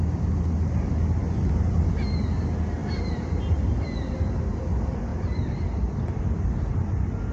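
Steady low drone of the Dorothy Ann/Pathfinder tug-barge's engines as it passes along the river. About four short falling bird chirps come through in the middle.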